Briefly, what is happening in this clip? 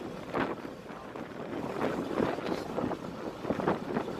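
Road and wind noise in the cabin of a moving car at highway speed, with irregular gusts of wind buffeting the microphone.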